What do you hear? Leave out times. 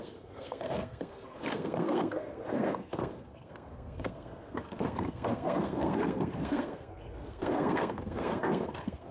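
A cardboard box of brake shoes handled and turned over in the hands: irregular scraping, rubbing and knocking of cardboard.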